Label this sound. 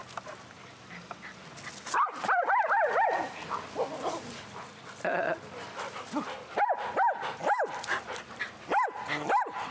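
dog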